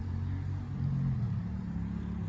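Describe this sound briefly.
Vintage electric tram moving slowly along its track.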